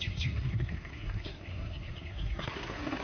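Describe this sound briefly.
Small birds chirping in short trilled phrases, with a low rumble under the first part.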